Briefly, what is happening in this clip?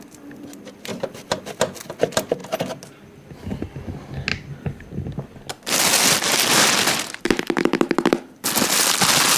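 Tapping and handling of a black multifunction printer-scanner's plastic casing, lid and paper tray.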